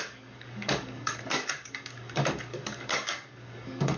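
Framer's points driver firing points into an old wooden window frame to hold the photos in: a series of sharp clacks spread unevenly over a few seconds, with small handling knocks between them.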